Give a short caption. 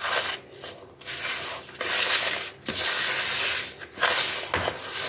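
A hand mixing flour and egg in a plastic bowl.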